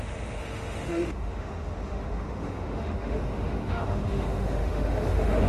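A car driving past close by, its engine and tyres making a low rumble that grows louder toward the end as it draws near.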